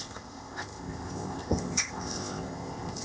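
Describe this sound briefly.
Wet, squishy sounds of fingers working soft cassava fufu through slimy okra stew.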